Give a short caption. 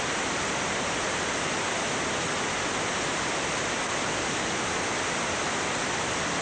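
Steady rushing wind noise from the airstream at about 170 mph striking a camera mounted outside, under the wing of a Cessna 205 in flight.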